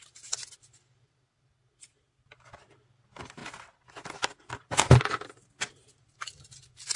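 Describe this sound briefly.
Hands unwrapping small packaged items: paper and plastic packaging crinkling and tearing in bursts between quiet gaps, with scattered clicks and three loud sharp snaps.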